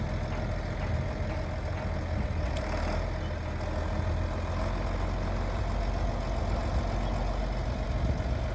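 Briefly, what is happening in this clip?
John Deere 4630's six-cylinder diesel engine idling steadily, a low even rumble with a few brief clicks over it.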